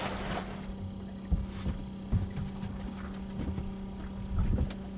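Steady low hum of the fishing boat's engine running, with a brief rush of noise at the start and a few scattered knocks and thumps on deck.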